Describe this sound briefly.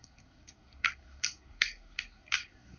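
Hands squeezing a small soft plastic cup of foam slime to press it out. Scattered sharp clicks and pops come first.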